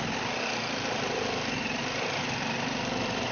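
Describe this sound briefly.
TackLife 12-volt cordless mini reciprocating saw running continuously, its blade sawing through a clamped 4x4 wooden post.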